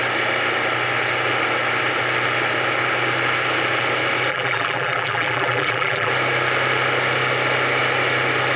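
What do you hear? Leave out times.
Motorcycle engine running steadily at cruising speed, its note holding nearly constant, under a steady rush of wind and road noise.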